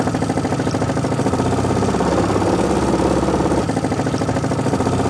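Engine on an electrofishing boat running steadily, a fast even pulse over a low hum, getting a little louder about one and a half seconds in.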